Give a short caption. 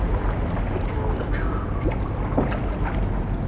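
Kayak paddle blades dipping and splashing in river water as a sea kayak is paddled along, with water lapping around the hull.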